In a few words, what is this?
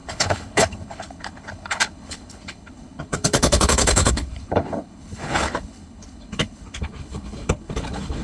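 clicking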